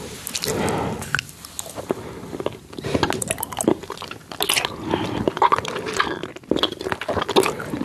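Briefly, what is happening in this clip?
Close-miked chewing of soft gummy candies.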